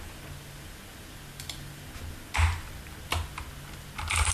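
Typing on a computer keyboard: a few separate keystrokes, then a quick run of keystrokes near the end as an account password is typed in.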